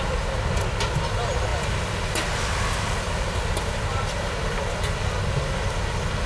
Taipei, Taiwan - The construction site
The construction site, Rode NT4+Zoom H4n
10 December 2011, ~11:00